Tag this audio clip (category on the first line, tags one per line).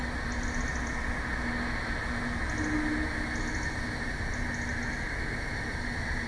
Soundscapes > Nature
alice-holt-forest
data-to-sound
Dendrophone
field-recording
natural-soundscape
nature
phenological-recording
raspberry-pi
sound-installation
soundscape
weather-data